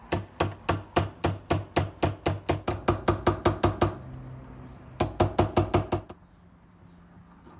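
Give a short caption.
Hammer striking a steel pin punch to drive the pivot pins out of a rusty hand punch held in a bench vise.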